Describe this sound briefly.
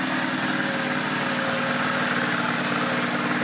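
Predator 670 V-twin engine of a John Deere 214 mud mower running under way.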